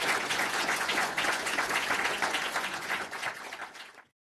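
Audience applauding, the dense clapping thinning out about three and a half seconds in and then cutting off suddenly.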